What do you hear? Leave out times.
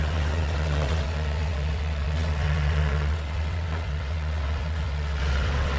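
Diesel engine of a Komatsu D20 small crawler bulldozer running steadily as the machine pushes dirt, with a deep, even hum.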